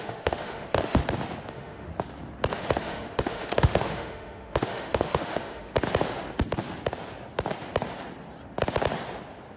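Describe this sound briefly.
Fireworks display.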